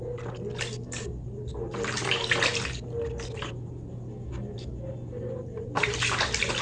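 Water running and splashing into a basin as hands wash food in it, in two bursts: one of about a second, then a longer one of nearly two seconds.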